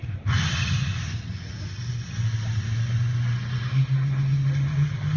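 A man's voice, amplified through a PA, imitating a diesel railcar pulling away: a short burst of hiss about half a second in, then a low engine drone that climbs in pitch in steps as the train accelerates.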